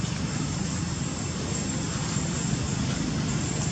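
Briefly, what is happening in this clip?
Steady low rumble of background road traffic, even in level throughout.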